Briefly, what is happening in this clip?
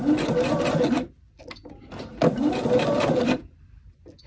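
Computerized sewing machine stitching fabric in short runs.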